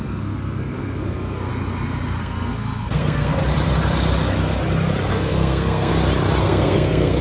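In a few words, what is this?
insects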